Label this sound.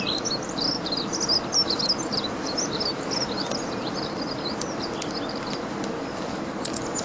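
songbird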